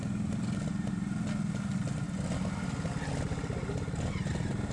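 Trials motorcycle engine running at low revs under light throttle as the bike is ridden slowly over the ground.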